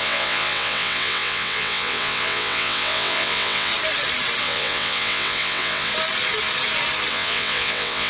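Liver slices sizzling in oil in a frying pan, a steady hiss, with one sharp tap near the end.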